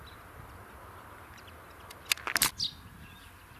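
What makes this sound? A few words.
outdoor ambience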